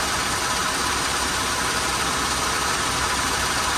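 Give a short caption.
2018 Jeep Grand Cherokee's 3.6-litre V6 idling steadily, kept running so the 8-speed ZF transmission's fluid warms to temperature for a level check at the fill plug.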